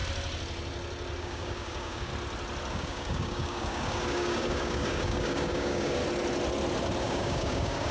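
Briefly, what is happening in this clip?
1993 Honda Acty HA4 kei truck's small three-cylinder engine idling.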